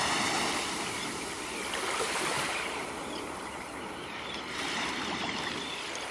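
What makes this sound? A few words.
rushing noise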